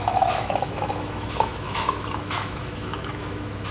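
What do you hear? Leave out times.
Thick fresh juice poured from a jug into a glass tumbler.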